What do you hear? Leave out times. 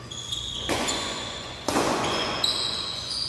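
Sports shoes squeaking on the badminton court floor in a large hall.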